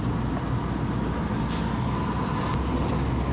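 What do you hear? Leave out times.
Truck engine and tyre noise heard from inside the cab, a steady low rumble while cruising on the highway.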